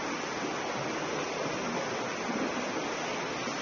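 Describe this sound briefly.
Steady wash of water splashing from several swimmers doing front crawl in an indoor pool, an even rushing noise with no let-up.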